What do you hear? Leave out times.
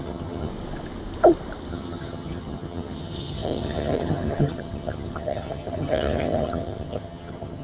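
Underwater sound picked up by a swimmer's camera in the sea: a steady low rush of water with scattered bubble blips.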